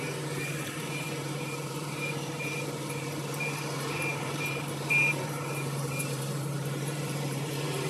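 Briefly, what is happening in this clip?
Wheel loader diesel engines running steadily.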